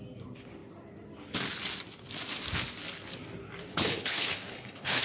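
Crinkling and rustling of a woven plastic sack and the plastic wrapping inside it as a hand rummages through it. The rustling comes in bursts, starting about one and a half seconds in and loudest near the end.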